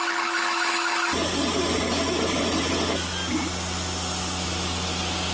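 Snapmaker 2.0 3D printer running a print: its motors whir with a steady tone. About one and a half seconds in, the sound changes abruptly to a lower steady hum with busier movement noise, which settles down about halfway through.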